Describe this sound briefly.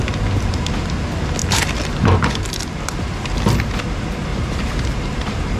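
A few sharp clinks and knocks from tools and steering-box hardware being handled.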